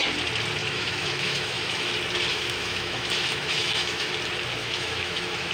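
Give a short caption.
Ground pork with onion and garlic sizzling in a metal wok as it is browned, stirred with a metal ladle: repeated scraping strokes of the ladle against the pan over a steady sizzle.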